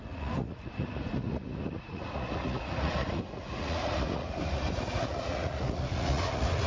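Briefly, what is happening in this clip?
Boeing 767-300ER's twin turbofan engines at takeoff thrust as the airliner rolls down the runway, lifts off and climbs away.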